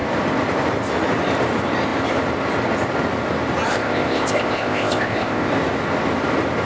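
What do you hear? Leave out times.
Steady cabin noise inside a Shanghai Maglev carriage running at high speed, around 380 km/h, with no wheel-on-rail clatter.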